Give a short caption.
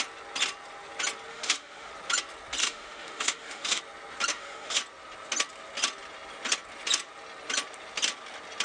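FarmDroid FD20 field robot working its way along the rows.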